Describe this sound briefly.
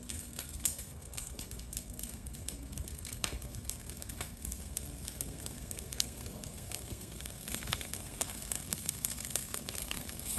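Charcoal fire under kebab skewers crackling, with sharp pops scattered irregularly over a low steady hum.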